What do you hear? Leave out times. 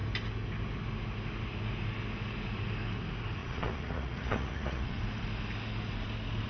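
Small car ferry's diesel engine idling at the landing, a steady low hum, with water and wind noise.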